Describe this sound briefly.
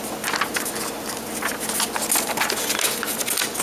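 Lined notebook paper being folded and creased by hand: irregular crinkling and rustling with many short, sharp crackles as the folds are pressed.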